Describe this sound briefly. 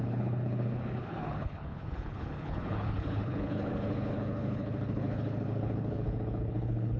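Road trains, diesel prime movers hauling several trailers, driving past: a heavy truck engine running under load over the rolling and rattling of many trailer wheels.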